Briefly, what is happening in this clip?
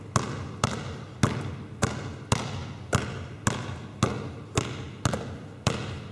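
Basketballs dribbled hard on a sports-hall floor.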